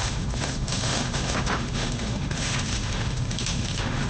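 Clear plastic packaging crinkling and crackling irregularly as it is worked open by hand.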